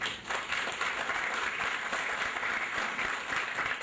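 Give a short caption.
Audience applauding at the close of a speech.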